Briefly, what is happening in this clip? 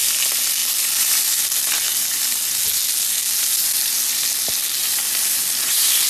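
Pork chops sizzling as they sear in hot olive oil in a cast iron frying pan, with a few light taps and scrapes of a spatula turning them.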